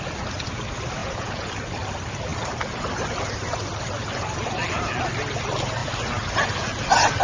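Steady outdoor background hiss with faint distant voices, with people's voices growing clearer near the end.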